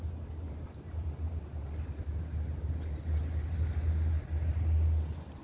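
Wind buffeting the microphone: a low, gusty rumble that swells to its loudest about three and a half to four and a half seconds in, then drops off near the end.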